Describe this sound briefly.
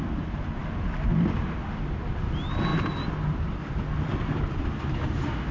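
Outboard engines of an Everglades 435CC center-console boat running as it crosses the inlet chop, with heavy wind rumble on the microphone.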